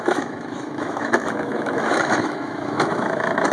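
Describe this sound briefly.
Alpine coaster sled running along its steel tube rail: a continuous rattling rumble of the wheels on the track, with sharp clicks and knocks here and there.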